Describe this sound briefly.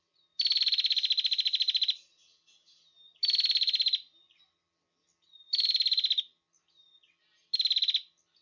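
Prenjak lumut bird lure call.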